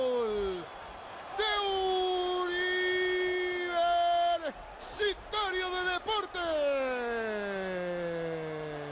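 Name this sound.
commentator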